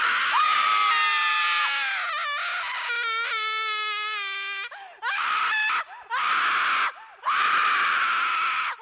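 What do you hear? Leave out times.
A run of loud, high screams one after another, with brief breaks between them; some are held on one pitch and some slide downward.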